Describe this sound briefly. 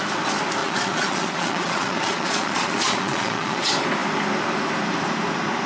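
A kitchen knife scraping and ticking along a plastic cutting board as it cuts the skin off a fish fillet, over a steady background hum.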